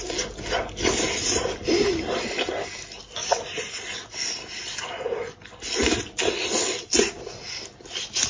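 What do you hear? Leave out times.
Close-up eating sounds from a man working through a braised goat's head by hand.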